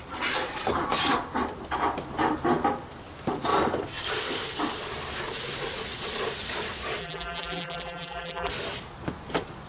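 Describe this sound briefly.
Grill-cleaning stone scrubbing along barbecue grates in uneven scraping strokes, the block wearing down and shaping itself to the grates as it is worked.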